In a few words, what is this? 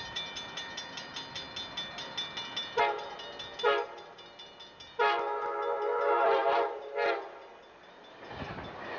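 train horn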